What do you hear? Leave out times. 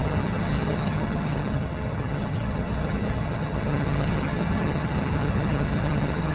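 Steady low rumble of urban road traffic.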